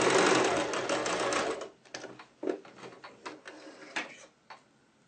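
Domestic sewing machine running a straight stitch through cotton fabric for about two seconds, then stopping. Short clicks and fabric rustles follow as the work is handled at the machine.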